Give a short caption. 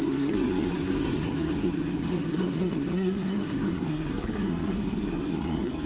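Motorcycle engine running at road speed as the bike is ridden, a steady hum and rumble whose pitch shifts a few times with throttle and gear changes.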